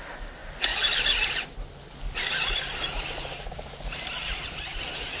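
Shimano Chronarch baitcasting reel cranked in about four quick spurts, each a second or so of high whirring from its gears, as a small hooked largemouth bass is reeled in.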